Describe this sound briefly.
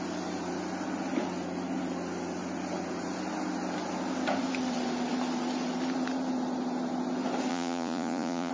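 Komatsu PC200 hydraulic excavator's diesel engine and hydraulics running steadily under working load.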